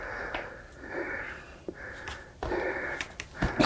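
A man breathing hard, with long effortful breaths in and out while straining on push-up bars, and a few light knocks.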